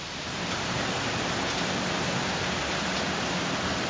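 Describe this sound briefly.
Steady rush of a shallow creek running over rocks.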